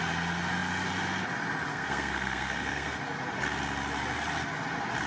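Unimog truck's diesel engine running steadily at low revs while stuck in deep mud, its low hum dropping away briefly a few times.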